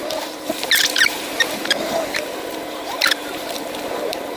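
Hands working damp compost and teasing apart the tangled roots of seedlings: a soft rustle with scattered crackles, the loudest a cluster about a second in and another just after three seconds.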